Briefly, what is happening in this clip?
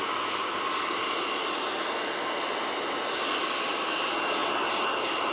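Hand-held hair dryer blowing hair dry: a steady rush of air with a constant whine from its motor.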